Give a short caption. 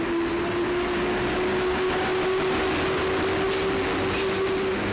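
PKP class EU07 electric locomotive and its passenger coaches rolling past at close range, loud. A whine climbs in pitch as the locomotive picks up speed and fades away as it passes. The coaches follow with a steady rolling roar and irregular clickety-clack of wheels over rail joints.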